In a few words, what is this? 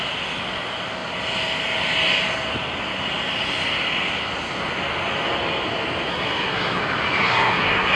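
jet airliner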